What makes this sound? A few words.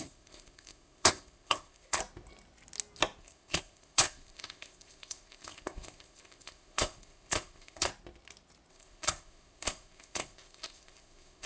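slime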